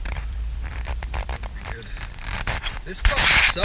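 Low steady rumble of a car moving slowly in traffic, heard from inside the cabin, with rubbing and scraping from the camera being handled and turned. A loud, harsh burst with a voice in it comes about three seconds in.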